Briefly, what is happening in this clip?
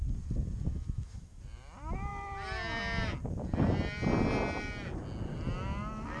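Cattle mooing: two long bawls.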